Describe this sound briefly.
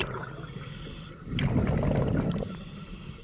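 Scuba diver breathing through a regulator underwater.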